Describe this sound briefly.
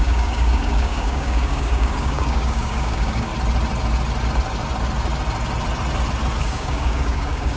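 Honda Acty kei truck's three-cylinder engine idling steadily, heard from inside the cab.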